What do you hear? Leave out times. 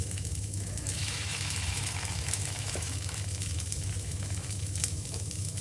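Dosa batter sizzling in oil and butter in the cups of an appe pan, a steady fine crackle over a low steady hum.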